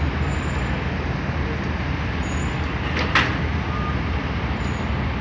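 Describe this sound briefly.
Steady rumble of motor traffic.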